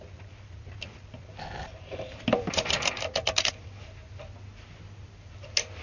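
Metal parts of a mini lathe compound slide being handled and fitted: a quick run of about ten small clicks and scrapes for about a second, then a single sharp click near the end.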